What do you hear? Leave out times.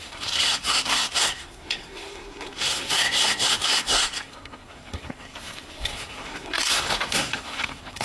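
Hand saw cutting a wooden branch.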